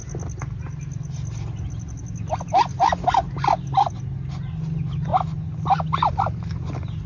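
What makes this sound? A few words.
duck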